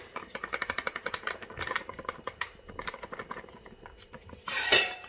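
Plastic packet of maida (refined flour) crinkling and ticking in the hand as flour is poured from it into a steel plate: a rapid run of small ticks, then a louder rustle of the packet about four and a half seconds in.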